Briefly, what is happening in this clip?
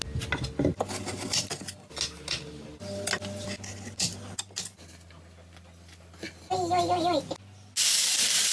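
Kitchen knife slicing vegetables on a wooden cutting board, a run of sharp taps.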